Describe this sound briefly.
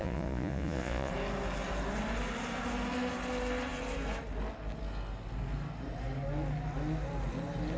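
Honda Civic EG hatchback race car engines revving.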